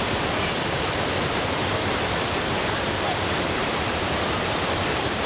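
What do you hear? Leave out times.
Kuang Si waterfall cascading over limestone tiers into pools: a loud, steady rush of falling water.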